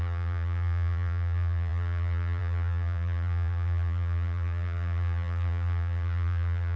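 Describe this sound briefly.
Vittorazi Moster 185 two-stroke single-cylinder paramotor engine and propeller running steadily in flight, a loud steady drone.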